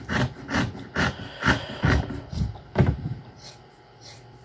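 A man laughing quietly in short breathy bursts, about two or three a second, dying away about three and a half seconds in.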